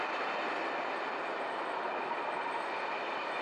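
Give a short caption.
Network Rail test train coaches rolling slowly along the rails with a steady rumbling wheel noise.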